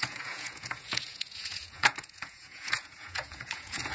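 Paper and plastic calculator packaging crackling and crinkling as it is handled and pulled apart by hand, in irregular sharp crackles.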